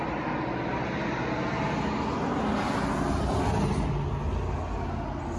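Traffic on the highway below, with one vehicle passing: its sound builds to a peak about three and a half seconds in, then fades as its engine note drops.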